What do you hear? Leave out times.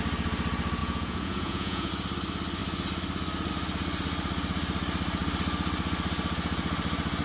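Engine-driven band sawmill running steadily as its blade cuts lengthwise through a teak log: a continuous engine drone under the noise of the cut.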